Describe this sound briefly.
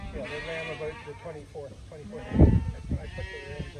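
Sheep bleating repeatedly in handling pens, a series of wavering calls one after another.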